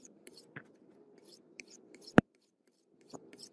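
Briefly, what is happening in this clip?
Steel cleaver blade being drawn over a flat whetstone to sharpen it.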